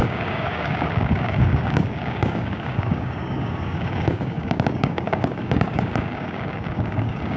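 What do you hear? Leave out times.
Aerial fireworks display: an irregular series of sharp bangs from bursting shells over a continuous din.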